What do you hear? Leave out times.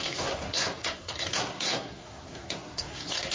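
A metal ladle strikes and scrapes a carbon-steel wok in quick rhythmic strokes as fried rice is stir-fried over a gas flame, with sizzling underneath.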